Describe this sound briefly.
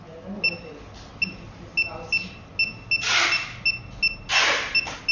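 An LCD screen tester beeping as its keys are pressed.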